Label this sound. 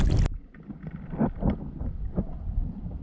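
water splash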